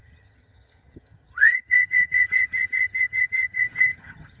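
A shepherd whistling to call the ewe flock in. About one and a half seconds in, one note slides up, then breaks into a quick run of about eleven short, even whistles on the same high pitch, roughly five a second, before stopping near the end.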